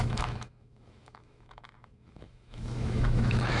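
Soft clicks and scrapes of small game tokens being picked from a pile and set down on a table, with about two seconds of near silence in the middle.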